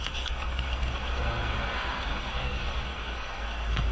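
A few sharp computer keyboard and mouse clicks while text is cleared from a box, over a steady low electrical hum, with one louder click near the end.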